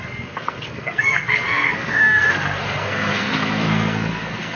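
A rooster crows about a second in. After that a low engine hum swells and peaks near the end as a motor vehicle passes close by.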